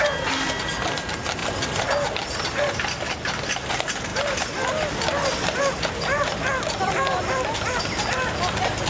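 Horse hooves clip-clopping on wet pavement as a two-horse team pulls a horse-drawn fire pumper past, with crowd voices in the background.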